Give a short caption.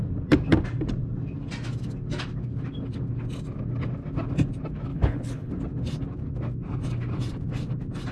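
Small clicks and scrapes of a hex driver and fingers on the metal shock tower and shock mounts of an RC nitro buggy as its shock screws are worked loose.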